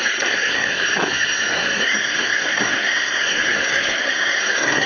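Steady hiss with a faint, thin high whine, broken by scattered light taps and clicks. Near the end there is a rapid, fluttering high chatter. It is the sped-up outdoor sound of a time-lapse of ladder work.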